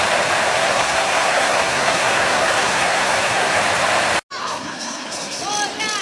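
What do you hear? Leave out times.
Water rushing steadily over a small stone weir on a creek.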